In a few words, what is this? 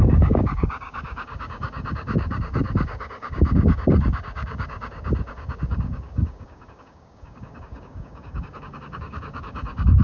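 dog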